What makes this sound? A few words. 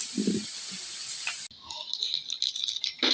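foil sachet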